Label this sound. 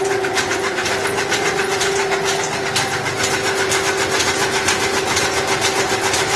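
machine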